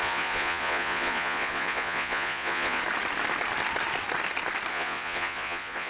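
Audience applauding, a dense spread of many hands clapping that thins and fades out near the end.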